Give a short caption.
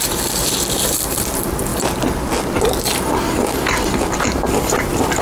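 Close-miked biting and chewing of roasted lamb leg meat: a steady run of sharp, wet mouth clicks and smacks.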